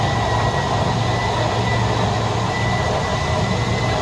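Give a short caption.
Electric slide-out motor of a 2020 Forest River Flagstaff E-Pro travel trailer running as the slide-out room is drawn in.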